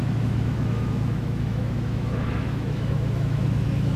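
Steady low rumble of a large cruise ship under way, heard at its stern as its propulsion churns the wake.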